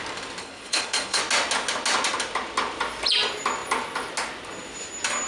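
Budgerigar chattering: a quick run of sharp clicking notes, a short falling whistle about halfway, then more clicks near the end.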